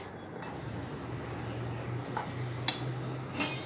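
Small wire whisk stirring wheat flour and egg in a ceramic plate, with a few light clinks of metal against the plate, the sharpest about three seconds in.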